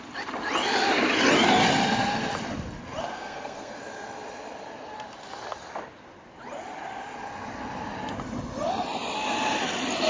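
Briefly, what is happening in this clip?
Traxxas X-Maxx electric RC monster truck driving on grass: its motor and drivetrain whine up in several bursts of acceleration.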